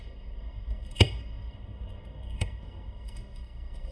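Three sharp clicks about a second and a half apart, with a few fainter ticks near the end, from hands handling a phone's opened internals, removed battery and adhesive strips on a work mat, over a low steady hum.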